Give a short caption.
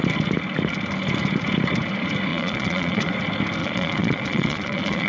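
Longboard wheels rolling on pavement in a steady rumble.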